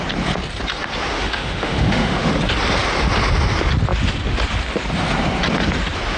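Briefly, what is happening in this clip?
Wind buffeting the microphone.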